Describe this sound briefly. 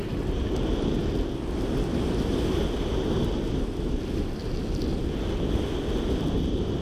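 Wind buffeting a GoPro's microphone as a skier runs fast down a groomed slope: a loud, steady low rush.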